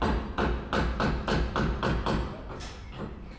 construction work opposite of St.Joseph church, Esch-sur-Alzette
(Sony PCM D50, Primo EM272)
Canton Esch-sur-Alzette, Lëtzebuerg, 10 May 2022